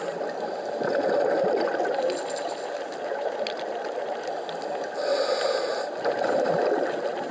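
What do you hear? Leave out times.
Scuba diver's breathing heard underwater.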